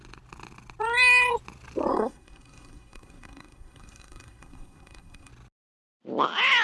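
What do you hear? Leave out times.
Domestic cat meowing.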